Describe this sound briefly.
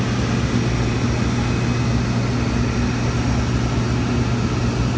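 Propeller airplane's engine and propeller droning steadily in cruise, heard from inside the cabin: a constant low hum with a rushing haze over it.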